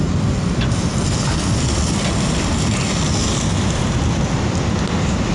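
Wind buffeting the microphone in a steady low rumble, with ocean surf washing in the background and one sharp click about four and a half seconds in.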